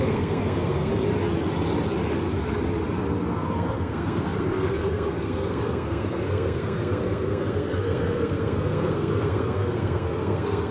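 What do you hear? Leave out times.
A pack of figure-eight race cars' engines running at race pace, loud and continuous. Several engine notes overlap, their pitches rising and falling as the cars accelerate and lift off.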